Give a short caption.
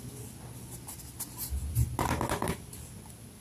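Hands handling small plastic doll toys, setting a little plastic toy soap into a plastic toy bathtub: faint clicks and taps in several short clusters, some with a low dull knock beneath.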